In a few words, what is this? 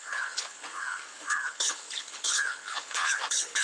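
animal call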